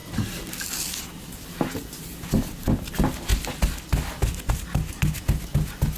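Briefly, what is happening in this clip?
Hands patting and pressing a ball of dough flat on a floured table.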